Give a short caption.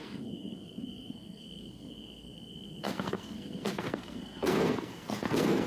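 Funke Funkenweide Rot Blinker 25-shot firework cake (battery) firing.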